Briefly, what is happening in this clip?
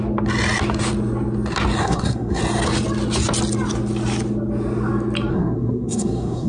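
Hands handling a sheet of paper and small hard objects on a stone countertop.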